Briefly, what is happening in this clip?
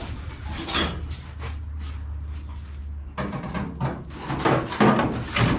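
Metalwork on a bare car body shell: irregular knocks, clatter and scraping of metal.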